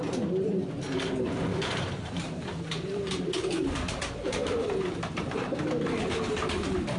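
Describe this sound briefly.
Domestic pigeons cooing, low wavering coos repeated again and again without a break, from a male puffed up in display.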